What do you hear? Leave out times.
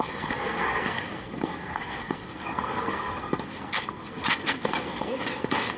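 Tennis rally on a clay court: sharp pops of the ball coming off the rackets, singly and in quick pairs.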